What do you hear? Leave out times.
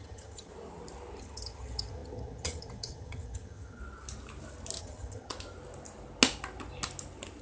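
Irregular sharp plastic clicks and taps as a replacement touchscreen glass is handled and fitted into a phone's plastic front frame.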